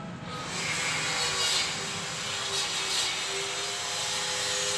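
Paper banknote rustling and rubbing as it is folded and creased by hand: a loud, scratchy noise that swells about half a second in, with a few sharper crackles.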